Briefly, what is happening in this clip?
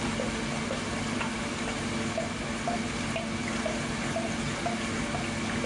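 Water flowing in a steady stream into a stainless-steel tank of water, a constant splashing rush with a steady hum underneath.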